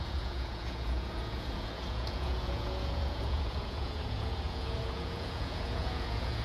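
Heavy trucks' diesel engines running, a steady low rumble with traffic noise.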